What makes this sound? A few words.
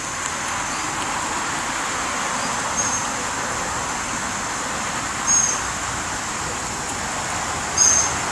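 outdoor ambience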